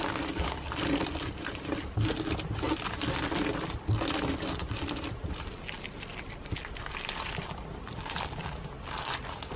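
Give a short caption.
Clear slime packed with snowflake-shaped sequins being squeezed and kneaded by hand, the sequins giving a crunchy, irregular crackling.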